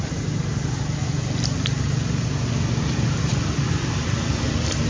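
Steady low rumble of a running engine, with a couple of faint, brief high chirps about one and a half seconds in.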